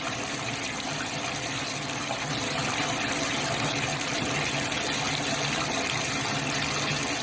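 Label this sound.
water tap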